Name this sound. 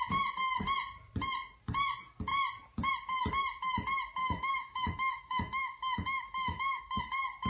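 squeaky toy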